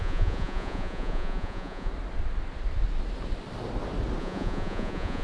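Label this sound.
ocean waves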